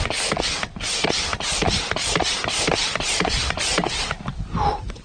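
Small air pump worked in quick, even strokes, about four hissing puffs a second, inflating the first chamber of an inflatable kayak. The pumping stops about four seconds in.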